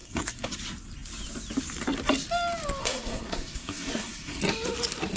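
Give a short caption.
An animal gives one drawn-out call that falls in pitch, amid scattered clicks and knocks.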